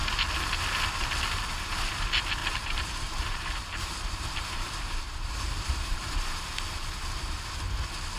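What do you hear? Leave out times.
Boat under way, its motor a steady low drone, with wind buffeting the microphone in a rushing hiss.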